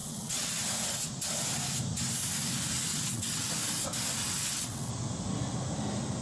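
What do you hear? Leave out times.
Compressed-air paint spray gun spraying paint onto a steel trailer frame.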